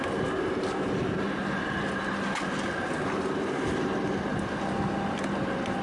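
Steady low drone of ship engines carrying across the harbour water, with a few light clicks and one sharper click about two and a half seconds in.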